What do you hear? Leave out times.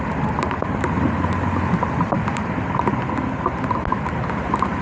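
Kawasaki KLE 250 motorcycle under way: engine running steadily under road and wind noise, with many sharp, irregular ticks.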